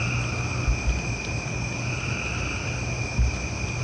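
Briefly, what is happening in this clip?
Night chorus of crickets: a steady high-pitched trill.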